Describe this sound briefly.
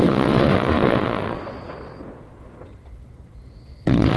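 A Nordlicht Feuerwerk 'Die Hand Gottes' 239-shot 1.3G compound fireworks cake firing: quick volleys of sharp shots and bursts, each volley fading into a dense patter of small pops.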